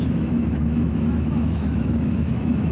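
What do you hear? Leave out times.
Steady cabin noise of a Tokaido Shinkansen bullet train running at speed, heard inside the passenger car: an even rumble with a constant low hum.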